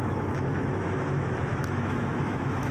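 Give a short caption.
Plastic film washing line running: a steady machinery drone with a low motor hum.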